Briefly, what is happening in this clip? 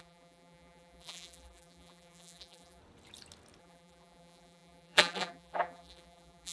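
Salted radish chunks being tossed with red pepper flakes in a stainless steel bowl.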